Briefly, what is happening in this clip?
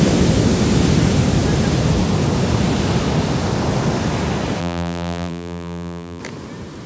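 Ocean surf breaking on a sandy beach: waves crash and wash up the shore as a steady rush.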